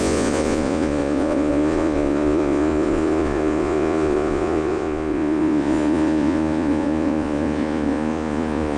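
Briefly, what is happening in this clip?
Metro trains at a station platform.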